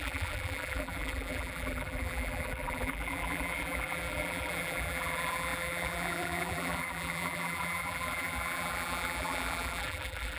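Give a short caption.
Formula Mazda race car's rotary engine at full throttle, heard onboard: its pitch climbs steadily under acceleration and drops sharply at each gear change, several times over, over a constant low rumble.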